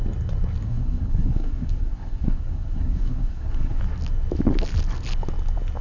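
A man drinking beer from a pint glass, with swallowing sounds, then setting the glass down on the bar near the end.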